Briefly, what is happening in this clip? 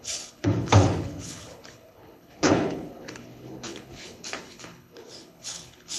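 Dull knocks and clunks of a gas stove's sheet-metal body being handled, four of them.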